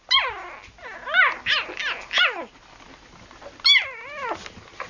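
Spitz puppies barking in high-pitched, short calls that fall in pitch: five quick ones in the first few seconds, then one longer, wavering call about four seconds in.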